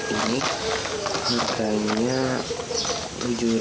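A dove cooing: a few low coos, with a longer one in the middle that rises and falls. Light clicks and rustles of a cardboard snack box being handled.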